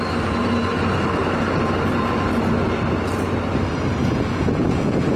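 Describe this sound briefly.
Passenger coaches of a locomotive-hauled train rolling past on the track, a steady rumble of wheels on rails.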